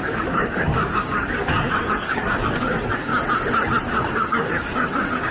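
Animals calling in a dense run of short, quick calls, several a second, overlapping one another.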